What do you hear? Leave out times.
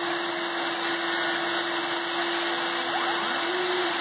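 Proxxon rotary-tool spindle on a home-made CNC machine running with a steady whine as it drills holes in a PCB with a 1.05 mm bit.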